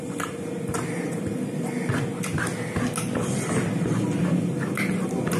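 Eating by hand: fingers squishing and mixing rice with beef curry on a plate, and chewing, heard as scattered small wet clicks and smacks over a steady low hum.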